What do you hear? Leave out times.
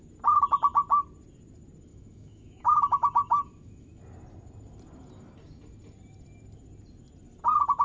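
Zebra dove (perkutut) cooing.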